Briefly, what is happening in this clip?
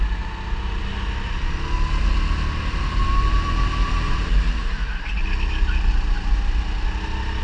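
A 270 cc kart engine running under throttle, its pitch rising and falling through the corners.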